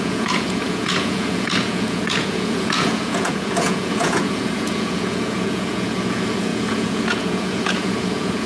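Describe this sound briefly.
An engine idling steadily, with sharp knocks in irregular runs from work at the base of the trunk.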